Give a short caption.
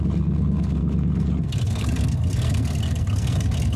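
Car engines running and revving.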